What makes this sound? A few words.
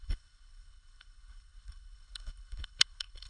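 clicks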